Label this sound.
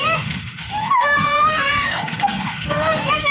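children laughing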